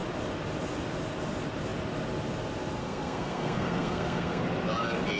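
Steady running noise inside a Tobu 8000-series resistance-control electric train under way, heard from motor car MoHa 8266: an even rumble and hiss of wheels on rail, with a low hum coming in about two-thirds of the way through. A voice starts just before the end.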